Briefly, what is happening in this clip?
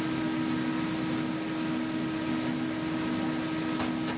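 Workshop machinery running steadily and loudly: an even fan-like hiss over a constant hum and a pulsing lower note, with a few faint metallic clicks from tool rings being handled.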